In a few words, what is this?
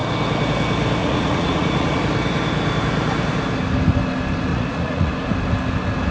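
fire engine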